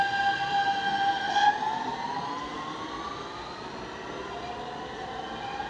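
R160 New York City subway train accelerating away from the platform: its electric traction motors give a steady whine that breaks off about one and a half seconds in into rising whines as the train picks up speed. The sound fades as the train pulls away.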